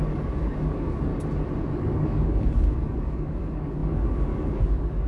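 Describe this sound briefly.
A car driving along the road: a steady low rumble of engine and tyre noise.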